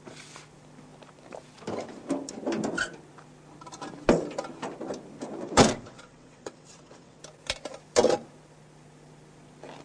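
Knocks, scrapes and thumps of a car tyre and bodywork being handled, with a few sharp bangs, the loudest about six seconds in.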